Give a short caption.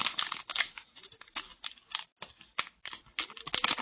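Plastic and foil hotteok-mix pouches crinkling as they are handled and torn open, in three bursts of crackling.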